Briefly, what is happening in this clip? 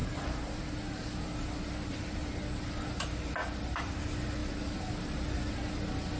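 A steady low machine hum runs throughout.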